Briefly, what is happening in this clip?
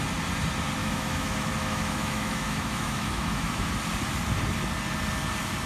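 Claas Lexion 8700 combine harvester running steadily while threshing wheat, its engine and threshing machinery making a constant drone.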